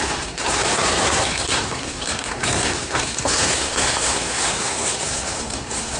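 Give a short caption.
Thin plastic shopping bag rustling and crinkling as it is handled and opened.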